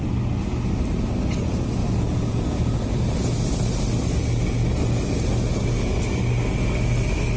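Boat engine running steadily, a loud, even low drone.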